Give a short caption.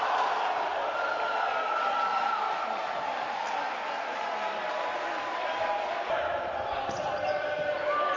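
Futsal match play in a sports hall: the ball is struck and bounces on the court, with players shouting and spectators' voices echoing around the hall.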